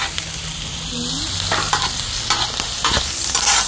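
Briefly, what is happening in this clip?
Chopped vegetables sizzling as they fry on a large black metal griddle, with a flat metal spatula scraping and tapping against the pan in quick, irregular strokes.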